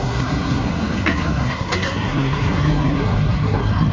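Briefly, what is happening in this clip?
Steady low hum of vehicle engines and traffic around a tire shop, with a few sharp knocks from the tire work. The background changes abruptly several times.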